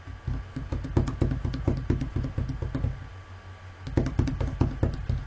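A rapid run of light taps or clicks, about six a second, stops near the middle and starts again about a second later.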